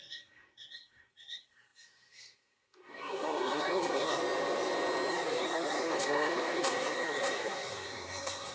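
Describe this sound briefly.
A series of short, high chirps.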